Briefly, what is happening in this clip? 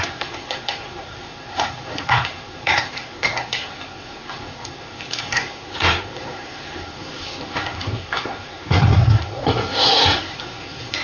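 Hands working the plastic clips and front panel of a Pioneer A-445 amplifier: scattered clicks and small knocks of plastic.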